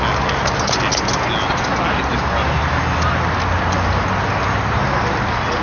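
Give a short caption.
Horses' hooves clip-clopping on the jousting field.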